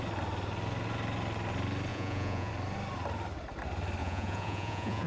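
Kawasaki Versys X300's parallel-twin engine running steadily at low speed on a dirt trail, easing off briefly about halfway through before picking up again.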